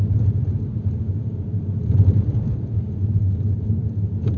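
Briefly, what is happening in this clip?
Car driving along a road: a steady low rumble of engine and tyres.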